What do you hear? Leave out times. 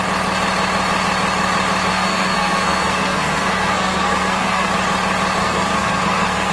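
Steady, unchanging idling truck-engine sound, a simulated engine note for a Huina RC dump truck. It holds the same pitch and level throughout.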